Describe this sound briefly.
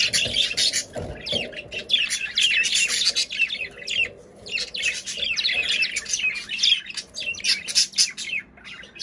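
Budgerigars chattering and warbling: a fast, high, continuous twittering of chirps, broken by a few short lulls.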